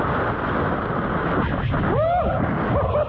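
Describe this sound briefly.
Strong wind buffeting a GoPro microphone over breaking surf: a loud, continuous rush with heavy rumble.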